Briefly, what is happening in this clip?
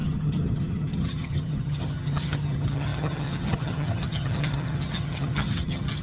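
Wind buffeting the microphone outdoors: a loud, uneven low rumble, with occasional faint clicks and scrapes over it.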